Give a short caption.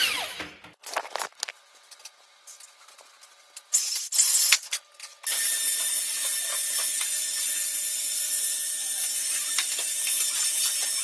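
Electric drill with a hole saw cutting through a particleboard shelf.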